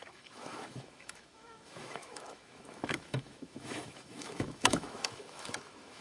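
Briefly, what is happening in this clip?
Knocks and splashes from a plastic fishing kayak while a small fish is fought at the surface beside the hull: a run of short sharp clicks and knocks.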